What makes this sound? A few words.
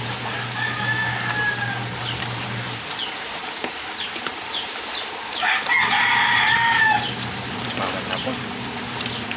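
rooster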